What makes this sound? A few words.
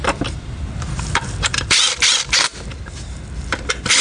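power tool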